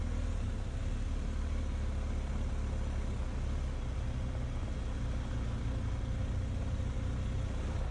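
Off-road vehicle engine running at a steady, unchanging speed.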